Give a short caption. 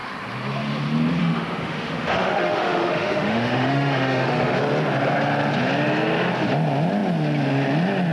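Folkrace car engine on a dirt track, revving up and dropping back again and again as it changes gear and slides through the corners.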